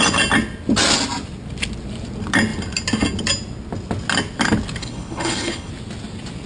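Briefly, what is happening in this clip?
Steel clutch plates clinking against each other and the metal clutch drum as they are stacked into a Toyota A340 automatic transmission's clutch pack.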